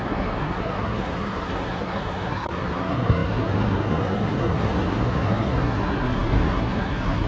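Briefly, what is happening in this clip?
Ocean surf breaking and washing up a sandy beach in a steady rush.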